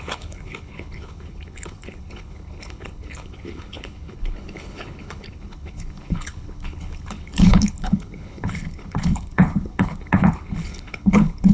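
Close-miked chewing of a mouthful of spicy rice with cheese, soft and faint at first; from about seven and a half seconds in, louder irregular clicks and scrapes of a wooden spoon against the metal pan mixed with wet mouth sounds as more rice is scooped and eaten.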